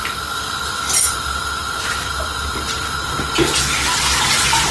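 Olive oil and ghee heating in a stainless steel pot, starting to sizzle: a crackling hiss that builds from about three and a half seconds in, after a single click about a second in.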